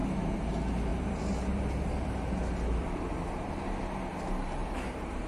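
City bus engine running, heard from inside the passenger cabin as a steady low drone that shifts about halfway through, as the bus moves slowly.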